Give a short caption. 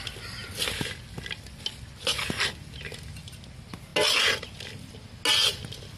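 A spatula scraping and knocking against a large metal wok in irregular strokes as a load of crickets and green onions is stir-fried.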